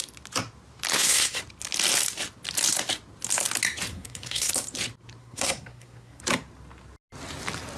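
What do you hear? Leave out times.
Transparent green slime poked and pressed with fingers, giving sharp wet pops and clicks.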